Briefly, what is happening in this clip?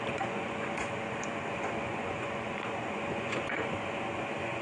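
Close-up eating sounds of noodle soup: scattered short slurps, wet mouth clicks and spoon knocks against the bowl.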